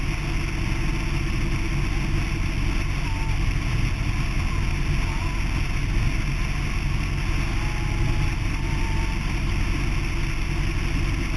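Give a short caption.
Motorcycle cruising at steady highway speed: a constant loud rush of wind noise with the engine's drone underneath.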